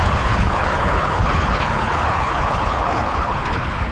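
Jet airliner engines running: a steady rush that swells slightly through the middle and eases near the end, with a low steady hum in the first second.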